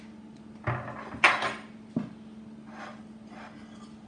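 Tableware sounds: a few sharp knocks and clinks as a syrup bottle and cutlery meet a table and a ceramic plate, then softer scraping of a knife and fork cutting pancakes on the plate.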